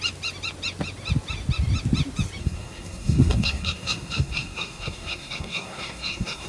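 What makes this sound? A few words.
animal call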